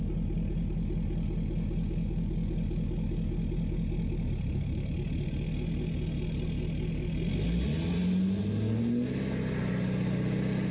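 Straight-piped, emissions-deleted 6.7 Powerstroke V8 turbo-diesel idling, then revved once about seven seconds in, held for a few seconds, and dropped back to idle near the end.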